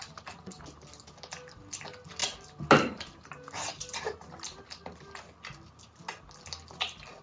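Eating sounds: wet chewing and smacking of a big mouthful of food, with many sharp clicks and a louder wet burst about two and a half seconds in.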